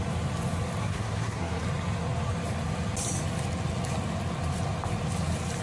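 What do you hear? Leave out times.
Stir-fried vegetables simmering in a pan over a steady low hum.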